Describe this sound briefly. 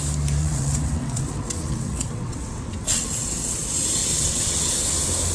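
Thin plastic bag crinkling and rustling as it is pulled over a glass plate of pancakes.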